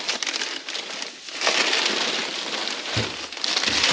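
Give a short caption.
Oak shavings rustling and pattering as they are tipped out of a cloth bag and scattered by hand into a wet bilge, the bag crinkling in waves.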